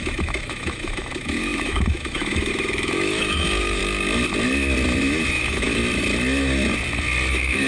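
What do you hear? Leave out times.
KTM 300 two-stroke dirt bike engine revving up and down over and over as it is ridden along a rough forest trail, with clatter from the bike and a couple of sharp knocks as it hits roots and bumps.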